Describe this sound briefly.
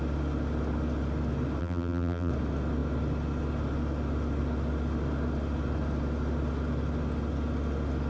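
Skid steer engine running steadily, heard from inside the cab, as the machine pushes manure down a concrete barn alley.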